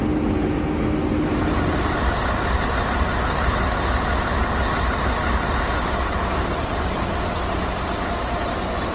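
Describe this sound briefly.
Diesel locomotive engine running as an Eesti Raudtee locomotive and its work train of hopper and flat wagons roll slowly past, wheels on the rails.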